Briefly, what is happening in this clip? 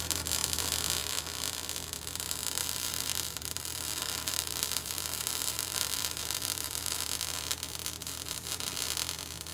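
Steady static hiss over a low, even hum.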